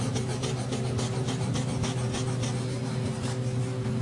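Crayon scratching on paper in quick back-and-forth strokes, about four or five a second, as a dress is coloured in; faint, with a low steady hum underneath.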